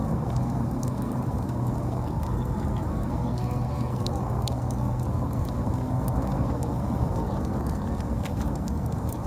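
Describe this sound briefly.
A thin jet of rainwater spurting from a garden distribution pipe and splashing steadily onto wet soil at the base of a tomato plant, with a low hum that comes and goes underneath.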